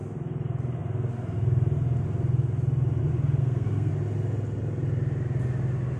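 An engine running steadily, louder from about one and a half seconds in.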